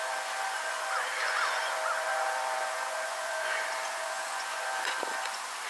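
A football smacking into a punter's hands as he catches a long snap: one sharp slap about five seconds in, over a faint steady hum.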